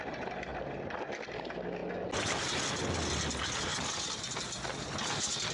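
Waterless race boat rolling over and being dragged across a dirt track, with a continuous scraping, rushing roar of hull and dirt and a low engine hum underneath. The noise turns harsher about two seconds in.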